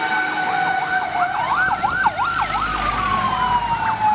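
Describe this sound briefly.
Several fire engine sirens sounding together as fire trucks drive past.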